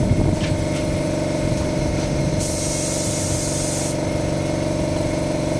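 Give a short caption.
Gravity-feed paint spray gun hissing in short blasts.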